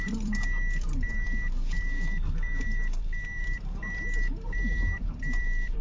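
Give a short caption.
Car's in-cabin reverse warning beeper sounding with the gear in reverse.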